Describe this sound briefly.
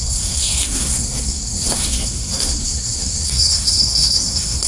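A steady, high-pitched chorus of insects (crickets) trilling without a break. Over it come a few brief knocks and rustles from footsteps in rubber boots on grass and dry palm fronds.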